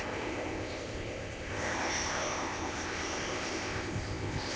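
Steady mechanical drone of a large engine running, with a thin high whine that fades out for the first couple of seconds and then returns.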